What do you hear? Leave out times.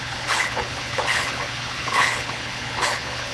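Skid-plate bolts being snugged up with a hand ratchet on a long socket extension.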